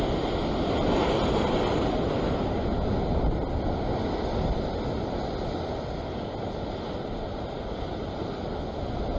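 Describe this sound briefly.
Rough ocean surf washing and foaming over the rocks, with wind rumbling on the microphone.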